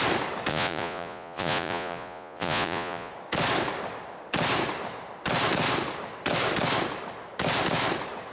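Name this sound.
rifle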